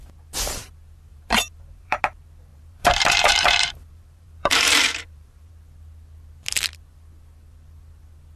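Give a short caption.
A knife cutting through a carrot on a wooden cutting board: a string of separate sharp cracks and short crackling cuts.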